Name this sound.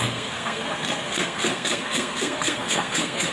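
kitchen work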